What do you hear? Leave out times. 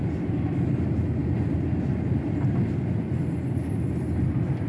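Steady road and engine noise inside a moving car's cabin: a constant low rumble that holds level throughout.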